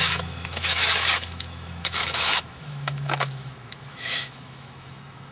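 Repeated scrapes and rubs as a microwaved lithium polymer battery is pushed and dragged out with a floppy disk. Under them runs a steady low electrical hum that changes to a higher, fainter hum about two and a half seconds in.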